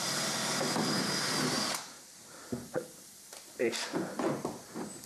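A small electric motor runs steadily with a high whine, then stops about one and a half seconds in. After it come a few light knocks and clicks from handling the plastic air-diverter and skirt parts.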